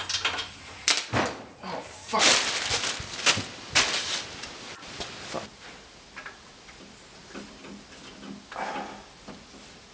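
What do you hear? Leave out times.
Hand tools clinking, clicking and scraping on metal while a wrench works around the carburetor of a Saab V4 engine, in irregular bursts of sharp clicks with quieter gaps.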